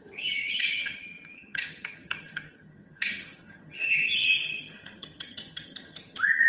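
Black-capped lory giving several harsh, screechy calls, with runs of sharp clicks between them and a short rising whistle that levels off near the end.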